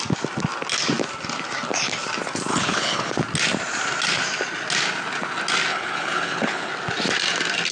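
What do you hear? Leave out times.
Marbles rolling and clattering through a clear plastic marble run: a quick string of sharp clicks and knocks as they drop and hit the tubes.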